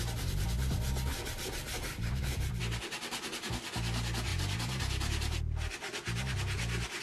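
Stiff-bristled shoe-cleaning brush scrubbing wet, foamy leather on a sneaker upper in rapid back-and-forth strokes, a steady scratchy rubbing that breaks off briefly about five seconds in.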